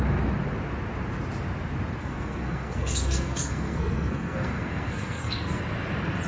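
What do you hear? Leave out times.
Small birds chirping.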